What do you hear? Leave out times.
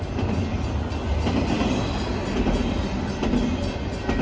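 A double-stack intermodal freight train's container cars rolling past: a steady rumble of steel wheels on rail with a repeating clickety-clack.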